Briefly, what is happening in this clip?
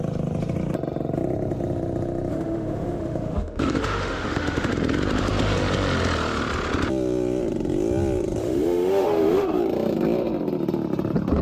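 Dirt bike engine revving up and down as it is ridden off-road, its pitch rising and falling over and over.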